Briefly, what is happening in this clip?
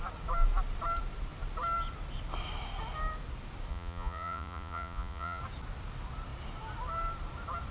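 Several geese honking, many short calls overlapping in flurries.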